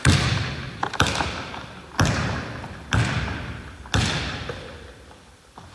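Basketball dribbled on a hardwood gym floor: five slow bounces about a second apart, each echoing through the empty gymnasium. The bouncing stops about four and a half seconds in.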